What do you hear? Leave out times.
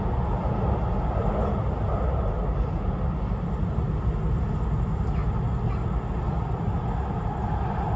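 Tohoku Shinkansen Hayabusa train running along the line, heard from inside the passenger cabin: a steady low rumble of wheels and running gear.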